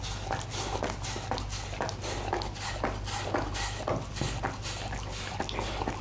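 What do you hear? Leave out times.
A dog licking a wooden cutting board and the rug beside it.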